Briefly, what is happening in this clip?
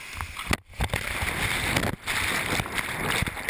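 Whitewater rapids rushing loudly past a kayaker's helmet-mounted camera.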